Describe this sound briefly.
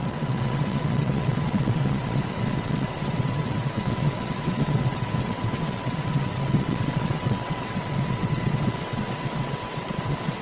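Steady low engine rumble of an aircraft, heard from on board.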